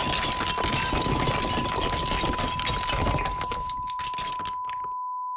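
A steady, high, single-pitch test-tone beep of the kind played with TV colour bars, at first under a loud crackling noise that fades and stops about four and a half seconds in, leaving the beep on its own.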